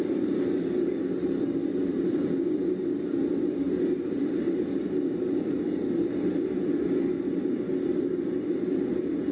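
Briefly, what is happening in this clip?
Gas forge burner running lit, a loud, steady rushing noise that holds unbroken.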